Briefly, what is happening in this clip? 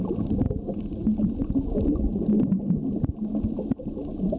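Muffled underwater noise recorded by a camera below the surface: a low, uneven rumble of moving water, swelling and fading, with scattered faint clicks.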